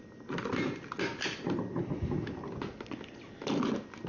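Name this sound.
plastic packaging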